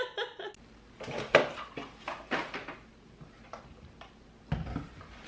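A run of light clicks and clatters of small hard objects being handled, thinning out to a few single clicks, with a duller knock near the end.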